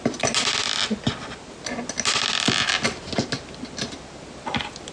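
Plastic LEGO pieces clicking and clattering as small builds are handled and set down on a tabletop: two busy bursts of rattling, then a few stray clicks.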